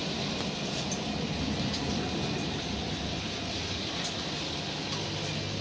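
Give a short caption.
Cabin noise of an ADP-class diesel railcar under way: a steady rumble.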